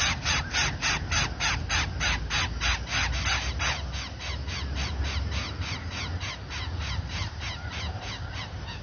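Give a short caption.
Greater coucal chick begging at the nest as it is fed.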